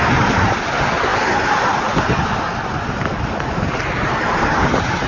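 Street ambience: wind buffeting the phone's microphone over a steady hiss of road traffic, swelling a little about half a second in and again near the end.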